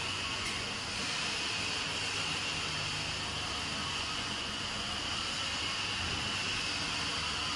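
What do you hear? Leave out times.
Servo-driven hydraulic powder compacting press running through a pressing cycle.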